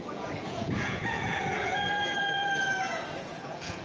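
A rooster crowing once: a single long call of about two seconds that starts about a second in, settles on a steady pitch and tails off, over a crowd's murmur.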